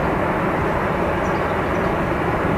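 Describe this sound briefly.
Freight train of tank wagons hauled by a DB class 152 electric locomotive, rolling steadily on the rails: an even running rumble of wheels and train.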